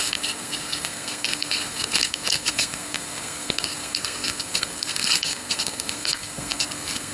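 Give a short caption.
Maltese puppy gnawing and scrabbling at a bristly ball toy: irregular scratchy rasps and sharp clicks.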